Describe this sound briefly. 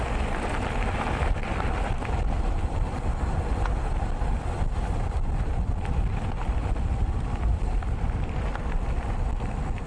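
A mountain bike riding over a rough trail: wind rumbling on the microphone, tyre noise, and a steady stream of small rattles and knocks from the bike.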